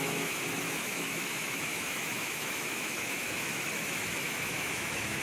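Waterfall and whitewater rushing over rocks: a steady, even roar of water with no change.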